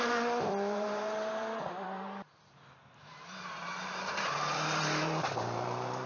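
Two rally cars at full throttle on a gravel stage. First a Ford Fiesta rally car's engine climbs in pitch and drops with quick upshifts about a half and two seconds in. It cuts off abruptly about two and a half seconds in, and a Subaru Impreza's engine grows louder as the car approaches and passes, changing up a gear about five and a half seconds in.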